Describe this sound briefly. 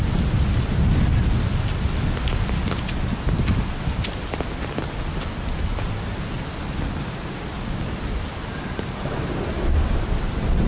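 Steady rain falling.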